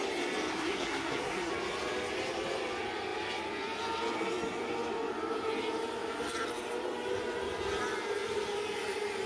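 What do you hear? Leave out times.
A field of 600cc micro sprint cars racing, many motorcycle-derived engines running at high revs together. Their overlapping pitches waver up and down as the cars lap.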